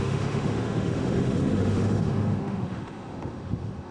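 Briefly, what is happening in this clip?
Toyota Land Cruiser Prado SUV driving off over dirt.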